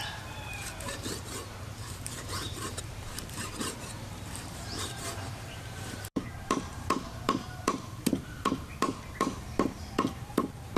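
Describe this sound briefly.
Steel meat cleaver chopping raw pork on a wooden chopping block.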